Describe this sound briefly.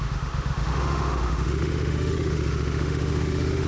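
Triumph Thruxton 1200's parallel-twin engine through Vance & Hines exhaust pipes, running at low revs.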